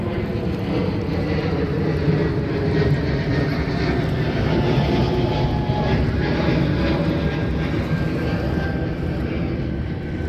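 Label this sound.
outboard motor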